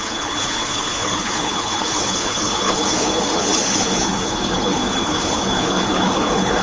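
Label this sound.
engine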